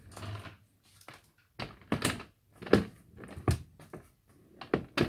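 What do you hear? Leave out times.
Rollator walker with hard plastic wheels being pushed over a wooden floor, with footsteps.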